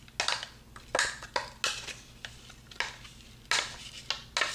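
Irregular sharp taps and knocks, about eight, as a plastic food-processor bowl is emptied of buttered graham-cracker crumbs into a ceramic baking dish, with the crumbs rustling in between.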